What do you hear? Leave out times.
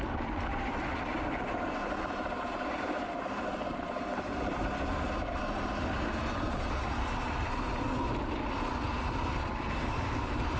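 Sur-Ron X electric dirt bike's motor and drivetrain whining while ridden.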